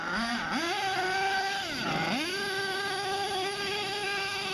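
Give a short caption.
HPI Savage X 4.6 nitro RC monster truck's small two-stroke glow engine, idling steadily between repeated short revs as the truck is driven.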